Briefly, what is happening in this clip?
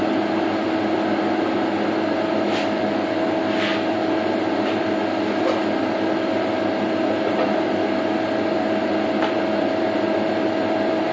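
Steady hum of a small TIG welding set-up during TIG welding of steel dome nuts.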